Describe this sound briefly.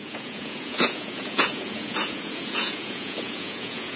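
Rustling through grass and undergrowth.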